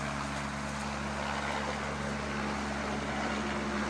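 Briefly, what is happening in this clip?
Race convoy cars driving past at low speed, engines running with a steady droning hum and car horns tooting.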